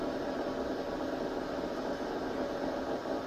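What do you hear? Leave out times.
Steady hiss with a faint hum from the electrophysiology recording rig.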